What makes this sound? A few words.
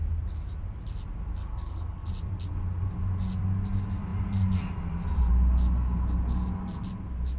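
nestling birds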